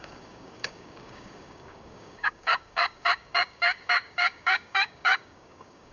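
A run of about a dozen turkey yelps, evenly spaced at about four a second, after a single sharp click.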